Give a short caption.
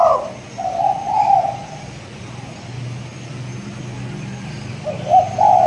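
Spotted dove (tekukur) cooing.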